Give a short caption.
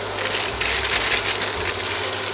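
Cooking sounds from a pot of vegetables simmering on a hob.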